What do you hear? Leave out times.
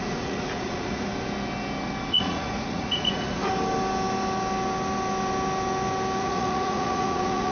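Programmable hydraulic tailstock of a Haas ST-30 CNC lathe being jogged.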